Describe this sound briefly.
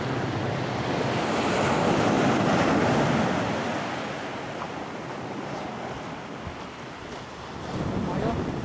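Ocean surf breaking and washing in along a rocky shore.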